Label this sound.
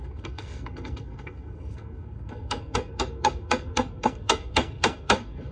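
hand tool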